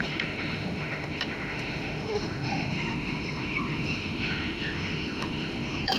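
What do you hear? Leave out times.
Outdoor rural ambience: small birds chirping over a steady high hiss.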